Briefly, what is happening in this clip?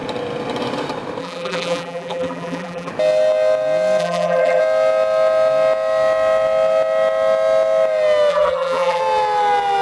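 Vintage snowmobile engines running and revving as the sleds ride past.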